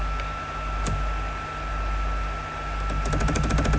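Computer keyboard keys clicking: one click at the start and another about a second in, then a quick run of about ten key presses a second over the last second or so. A steady faint electrical hum runs underneath.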